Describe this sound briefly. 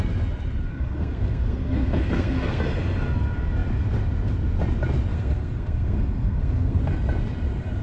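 Double-stack intermodal freight cars rolling past: steel wheels on rail give a steady low rumble with repeated clacks, and a faint high ringing over it.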